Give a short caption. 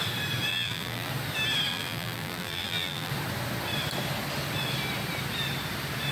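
Birds chirping.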